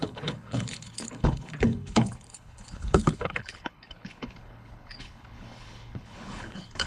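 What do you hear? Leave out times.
Keys jangling, with knocks and clunks as the Mitsubishi L200 pickup's door and cab are handled.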